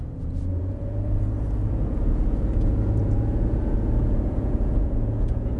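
Ford F-150 pickup driving slowly while towing a travel trailer, heard from inside the cab: a steady engine and road rumble, with a few faint clicks.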